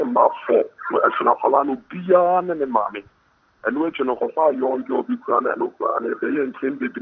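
Speech only: a voice talking in a steady flow, with a short pause about three seconds in.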